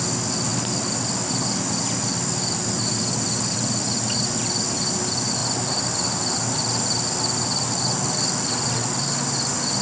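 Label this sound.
insects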